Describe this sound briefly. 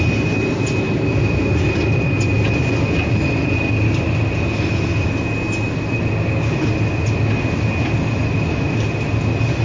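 Servo-driven automatic toilet roll and kitchen towel packing machine running: steady mechanical noise with a constant high whine and scattered light clicks.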